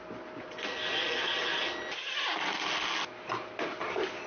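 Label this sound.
cordless drill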